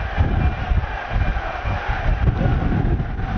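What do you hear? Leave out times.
Wind buffeting the microphone in a steady rumble, over indistinct voices of a stadium crowd or a public-address announcer.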